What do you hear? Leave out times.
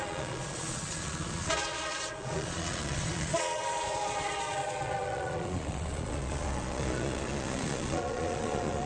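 Freight locomotive's air horn sounding two long blasts.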